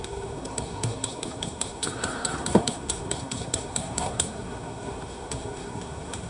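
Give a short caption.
Metal palette knife scraping and tapping on a palette while mixing oil paint.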